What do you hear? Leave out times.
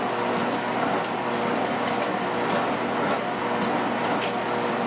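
Used treadmill running steadily under a walker: a continuous motor hum with an even hiss of belt noise.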